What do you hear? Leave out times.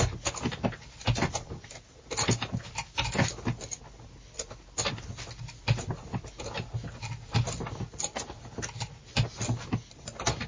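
Steel motorcycle roller chain clinking and rattling as it is handled and fed link by link through a bench vise, in many small irregular metallic clicks and jingles.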